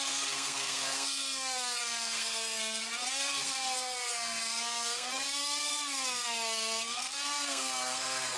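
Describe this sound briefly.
Corded oscillating multi-tool running with a steady high whine as its blade cuts into the soft, rotted balsa core of a fiberglass boat hatch.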